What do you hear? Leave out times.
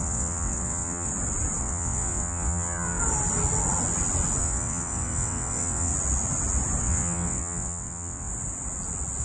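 Unbroken, very high-pitched insect shrill, which the recorder cannot identify and wonders is a cicada.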